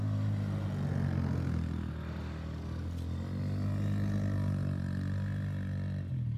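Small youth ATV engine revving up as the quad pulls away across sandy dirt. The engine note rises and falls with the throttle and eases off briefly near the end.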